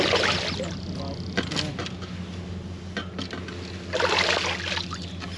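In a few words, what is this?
fish splash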